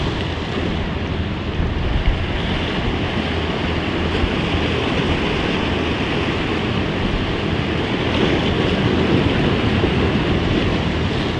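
Sea waves washing and breaking against shoreline rocks, a steady rushing, with wind buffeting the microphone.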